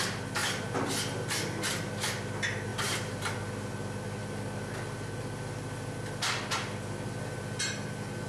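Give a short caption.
Hand hammer striking hot iron on an anvil.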